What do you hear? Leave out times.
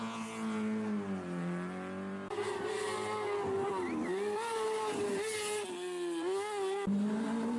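Rally car engines revving hard and dropping back as several cars in turn shift gears and brake through tight mountain-road bends, each pass cut off abruptly by the next.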